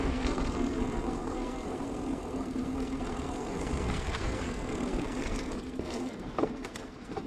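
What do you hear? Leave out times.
Mountain bike rolling along a packed-dirt forest track: a steady hum with hiss, rising and falling a little with the ride, with a few sharp clicks along the way.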